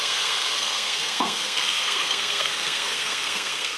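Food sizzling loudly in a hot frying pan as it is tipped in from a bag, easing off a little near the end. A single light knock about one and a half seconds in.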